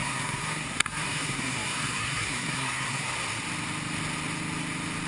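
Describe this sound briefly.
Cruiser motorcycle engine running steadily while riding, under constant wind and road rush.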